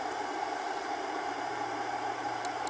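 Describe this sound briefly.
Gas-fired model steam boiler and Stuart Score steam engine running: a steady rushing noise with a low hum that swells and fades in stretches.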